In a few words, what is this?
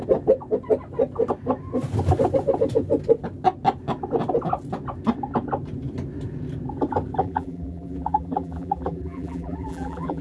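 chicken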